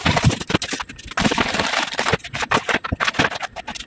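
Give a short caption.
Unpacking a flat-packed bed.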